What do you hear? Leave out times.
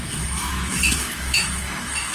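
Metal ladle clinking against the side of an aluminium cooking pot while boiling soup is stirred: a handful of short, sharp clinks.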